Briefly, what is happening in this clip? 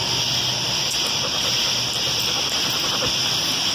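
A steady chorus of night insects trilling in an even pulse.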